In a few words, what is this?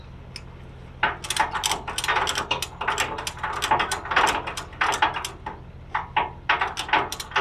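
tie-down hooks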